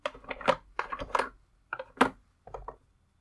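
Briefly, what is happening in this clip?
Wooden hexagonal Hive game tiles being handled.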